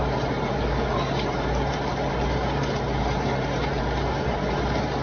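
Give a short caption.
A skillet of pork and shredded red cabbage sizzling steadily over a gas burner, over a low steady hum.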